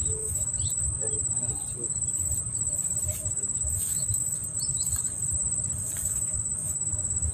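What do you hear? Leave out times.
Crickets trilling in one steady, unbroken high-pitched note.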